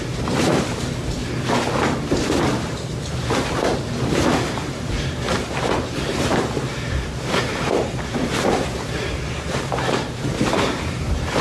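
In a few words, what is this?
martial arts drill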